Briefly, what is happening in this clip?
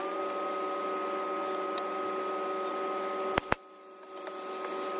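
Woodworking power tools running in a series of short clips: a steady motor whine that switches abruptly between clips.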